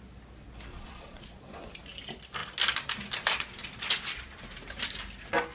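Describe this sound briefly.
Privacy window film being fitted to a window pane by hand: irregular short scrapes, crinkles and clicks as the film and a fitting tool are worked along the glass edge.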